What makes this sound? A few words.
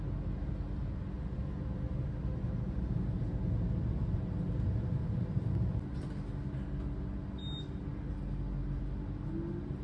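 vehicle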